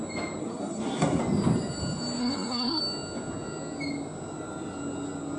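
A train moving through a station: a steady rumble of wheels on rails that swells to its loudest about one and a half seconds in and then settles.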